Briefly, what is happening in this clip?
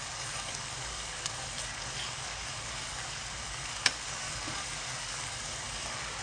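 A pan of tomato sauce simmering over a steady low hum.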